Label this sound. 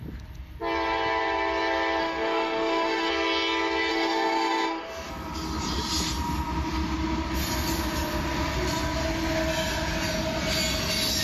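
train horn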